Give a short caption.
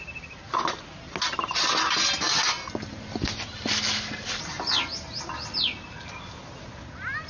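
Birds calling.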